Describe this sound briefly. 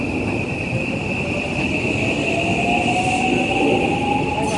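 A JR West 323 series eight-car electric train pulls out and accelerates.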